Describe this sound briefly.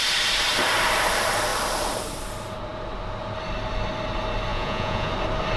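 Magnum CUT-120 plasma cutter's machine torch cutting steel plate with a loud, steady hiss of the arc.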